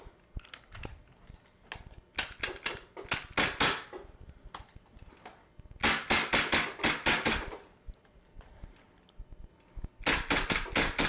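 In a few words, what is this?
training pistol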